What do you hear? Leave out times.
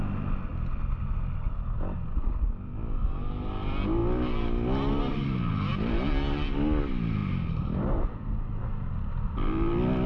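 Motocross dirt bike engine under riding load, its revs repeatedly climbing and dropping as the rider accelerates and shifts.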